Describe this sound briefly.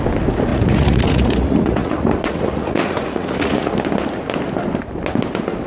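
Fireworks going off, a steady run of sharp bangs and crackles over a low rumble.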